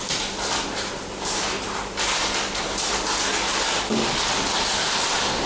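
Rustling, handling noises and light knocks over a steady low electrical hum, with one dull thump about four seconds in.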